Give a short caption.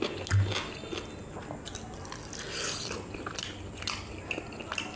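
Close-up eating sounds: biting into a curried chicken leg piece and chewing it with an open mouth, a dense, irregular run of sharp mouth clicks.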